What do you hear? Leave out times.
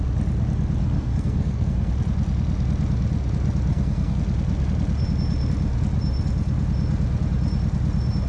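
1992 Harley-Davidson FXRP's 1340cc Evolution V-twin running at a steady idle.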